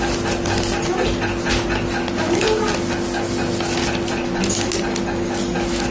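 Paper rustling and crinkling as hands handle sheets of lined notebook paper, with a sharp tap about five seconds in, over a steady low hum.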